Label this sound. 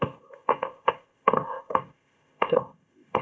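computer clicks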